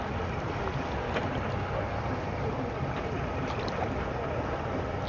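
Boat engine running steadily, a low rumble with a faint steady whine, mixed with wind on the microphone.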